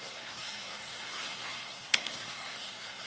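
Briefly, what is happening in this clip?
Chayote-root and pea curry sizzling in a nonstick pan.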